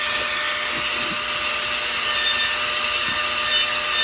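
Small rotary carving tool with a diamond bit grinding wood in a steady, even hiss with a faint motor whine, taking only a little material off the carving.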